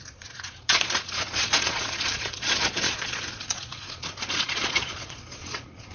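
Clear resealable plastic bag of resin parts being handled and pulled open, crinkling steadily from about half a second in and easing off near the end.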